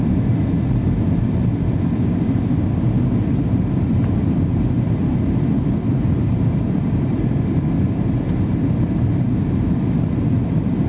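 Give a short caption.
Boeing 757 cabin noise during the descent to landing: the twin turbofan engines and the airflow past the fuselage make a loud, steady low rumble inside the cabin, with a faint high steady whine above it.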